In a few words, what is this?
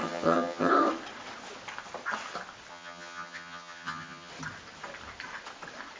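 puppy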